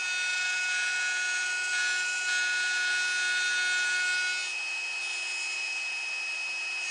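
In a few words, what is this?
milling machine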